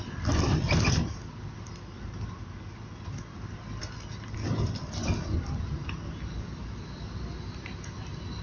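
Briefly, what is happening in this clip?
Steady road and engine rumble of a moving vehicle, heard from inside the cabin. Two louder swells of noise come through.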